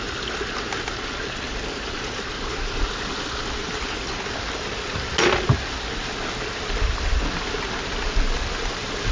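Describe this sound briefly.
Clinks and knocks of broken brick pieces and rocks being placed in a glass fishbowl terrarium.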